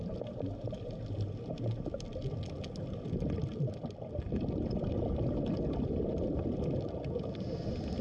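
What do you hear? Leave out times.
Underwater sound on a coral reef: a dense low rumble and crackle of moving water and bubbles, with scattered sharp clicks.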